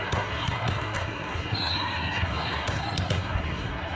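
Volleyballs being struck and bouncing on hard courts around a large, echoing hall: sharp smacks at irregular moments over a steady murmur of crowd chatter.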